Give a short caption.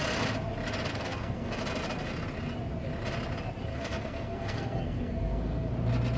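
Tour boat under way on a river: a steady engine rumble mixed with wind and water noise.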